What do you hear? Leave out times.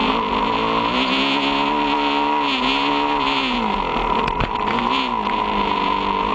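Motocross dirt bike engine at full practice pace, revving up and falling off again and again as the rider works the throttle and shifts gears through the turns, recorded close by a camera mounted on the bike.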